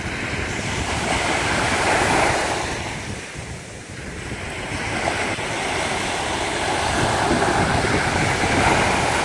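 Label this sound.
ocean waves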